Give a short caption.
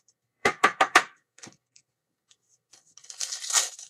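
Foil trading-card pack being torn open and its wrapper crinkled.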